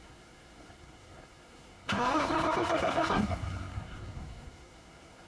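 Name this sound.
car engine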